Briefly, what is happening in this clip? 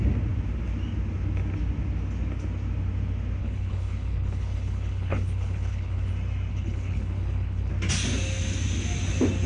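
Mizuma Railway electric train heard from the cab, with a steady low rumble.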